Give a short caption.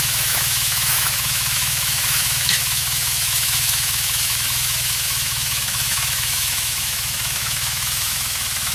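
Small farm tractor's engine running steadily, with a hiss over it.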